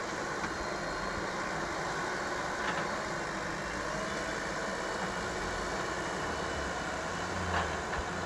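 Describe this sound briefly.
JCB 4DX backhoe loader's diesel engine running steadily and working up and down under load as the backhoe arm digs and swings, with a faint wavering whine. A few sharp knocks come from the bucket and arm.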